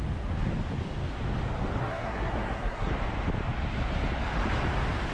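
Wind buffeting the microphone with a heavy low rumble, over the hiss of surf washing on the beach, which swells a little midway.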